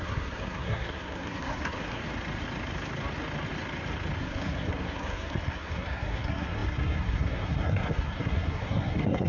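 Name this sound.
vehicle engine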